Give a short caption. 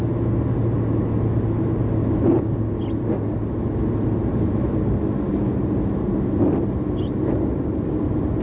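Car interior noise while driving at steady highway speed: a steady engine hum and road noise, heard inside the cabin.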